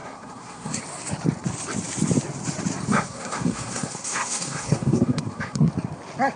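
Several dogs running and playing on a dirt path through dry grass: irregular footfalls and rustling, with a few short high dog yelps, the clearest about six seconds in.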